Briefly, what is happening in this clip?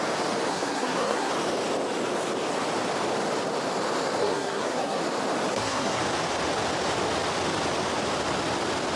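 Galleny Force waterfall.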